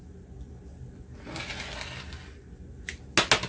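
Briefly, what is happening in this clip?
Handling noise at a cutting mat.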